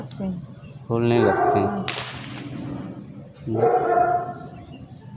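A dog calling twice, each call drawn out for about a second: once about half a second in and again about three and a half seconds in.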